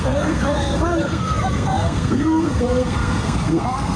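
A crowd of spectators chatters, many voices overlapping, over a steady low rumble.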